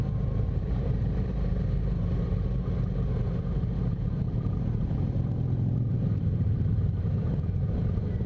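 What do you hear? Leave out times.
Motorcycle engine running steadily at low speed, heard from on the bike, with other motorcycles riding close around it. The engine note rises and falls a little in places.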